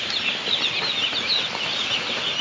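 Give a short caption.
Dense, continuous peeping of a large flock of day-old broiler chicks, countless short high chirps overlapping.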